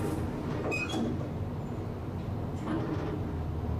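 KONE hydraulic elevator: a sharp metallic clunk with a short ringing about a second in, then a softer knock near three seconds, over a low steady hum from the lift.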